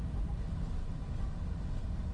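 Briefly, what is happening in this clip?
Airliner taxiing, heard from inside the cockpit: a steady low rumble of the engines and the wheels rolling on the taxiway, with a faint thin steady tone above it.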